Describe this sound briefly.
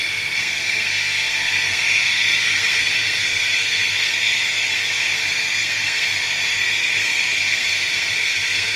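Polaris Indy two-stroke snowmobile engine and track running steadily at trail cruising speed, heard from on board, with small dips and rises in pitch as the throttle eases and picks up.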